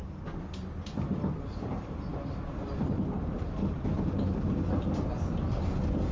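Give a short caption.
Tram running on its rails and gathering speed, its low rumble growing steadily louder, with sharp clacks of the wheels over rail joints.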